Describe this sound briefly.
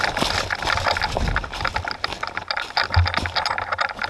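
Someone moving fast through dry leaf litter and underbrush, with footsteps crunching, twigs and branches brushing past, and knocks and rattles of the camera mounted on an airsoft gun's barrel.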